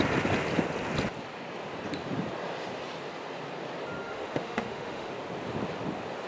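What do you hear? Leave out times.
Storm waves surging and breaking against a concrete seawall in gale-force wind.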